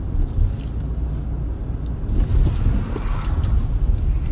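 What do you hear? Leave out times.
Steady low rumble of a car's engine and tyres on a wintry road, heard from inside the cabin while driving.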